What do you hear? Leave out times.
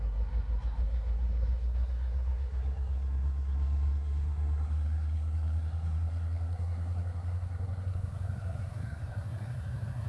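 Metra MP36PH diesel locomotive (EMD 16-645 two-stroke prime mover) throttling up as its train departs.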